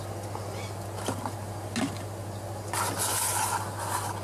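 A folding knife and its box being handled on a table: a couple of light clicks, a sharper click about two seconds in, then a second or so of rustling and scraping as the box is moved and the knife laid on it.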